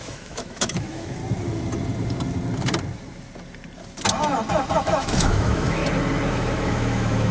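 Car engine started from cold in freezing weather: it catches about four seconds in, runs up briefly and settles into a steady idle. The engine turning over shows the water pump and block are not frozen.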